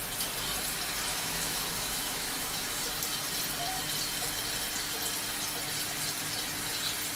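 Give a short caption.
Aquarium water splashing and trickling steadily at the surface of the tank.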